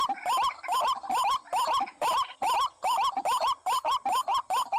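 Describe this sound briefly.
White-breasted waterhen (ruak-ruak) calling.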